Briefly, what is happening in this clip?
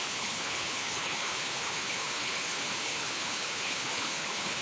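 Heavy rain pouring down on a paved street, walls and roofs: a dense, steady hiss.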